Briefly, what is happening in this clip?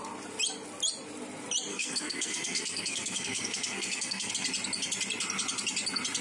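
Kitchen machine stirring cottage cheese in its heated metal bowl as the cheese melts. Its motor hums steadily under a few short chirps.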